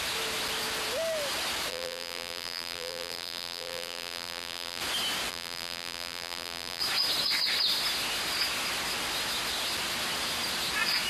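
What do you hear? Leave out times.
Outdoor birds chirping.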